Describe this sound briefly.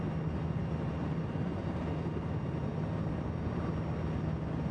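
Steady, loud drone of the MC-130J tanker's four turboprop engines and rushing airflow, heard inside the cabin at an open door in flight. It runs without a break.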